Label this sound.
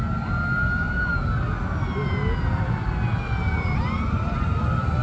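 siren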